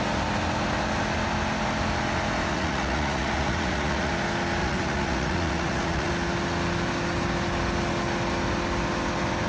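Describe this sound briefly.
Mitsubishi Minicab dump truck's small three-cylinder engine idling steadily.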